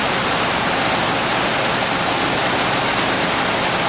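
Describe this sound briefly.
John Deere combine harvesting beans and unloading into a grain truck driving alongside: a steady, even mechanical rush with faint steady whining tones in it.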